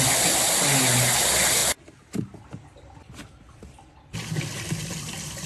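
Cold water gushing hard from a tap into a plastic flow-rate measuring cup, with the supply giving only about 16 litres a minute; it stops abruptly about two seconds in. After that come a few faint clicks and knocks, then a low steady background noise.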